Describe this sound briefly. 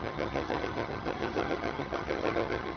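Steam train hauled by the Gresley A3 locomotive Flying Scotsman running with a rapid, even beat.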